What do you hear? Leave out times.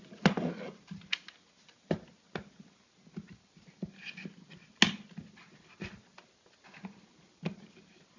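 Hands working the metal case of an Elsys Satmax HD satellite receiver open: scattered small clicks, scrapes and knocks of sheet-metal cover and chassis, like typing.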